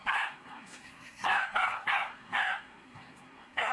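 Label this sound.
dog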